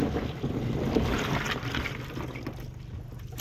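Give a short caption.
Small fishing boat's engine running with a steady low hum, with wind noise on the microphone.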